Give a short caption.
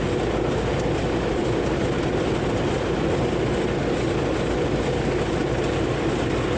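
Engine of a WD102 Pro rice combine harvester running steadily, an even drone that holds without change.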